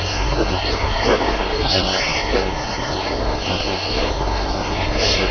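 Bush ambience: insects buzzing in short repeated bursts, with a few brief bird-like chirps, over a steady low background hiss.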